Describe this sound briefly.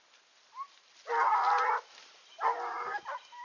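Grand Bleu de Gascogne hound baying: a run of irregular short barks.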